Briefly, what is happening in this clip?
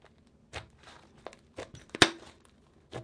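Hands kneading, pressing and stretching a white butter slime made from glue, lotion and soft Daiso clay, giving irregular sticky crackles and small pops.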